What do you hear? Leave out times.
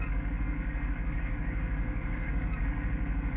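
Four-seat UTV's engine running steadily on the move, a deep low drone.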